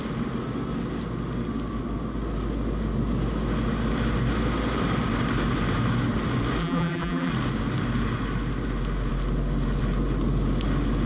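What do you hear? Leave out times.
Fiat Panda Cross driving on a snowy road: steady engine and tyre noise over a deep rumble, with the engine note shifting a little in pitch.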